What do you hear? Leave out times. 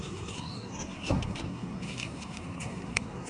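Outdoor background noise with scattered clicks and rustles from a phone being handled close to the microphone.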